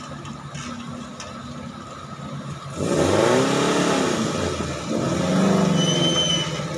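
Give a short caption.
Off-road Suzuki Jimny 4x4s driving through a shallow river, engines revving up and down.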